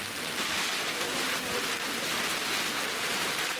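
A small crowd clapping, a steady patter of many hands, with a few voices underneath.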